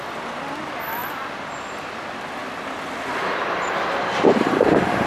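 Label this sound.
tram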